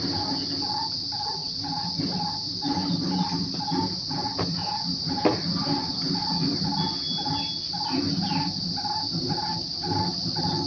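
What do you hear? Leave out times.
Steady, high insect chirring.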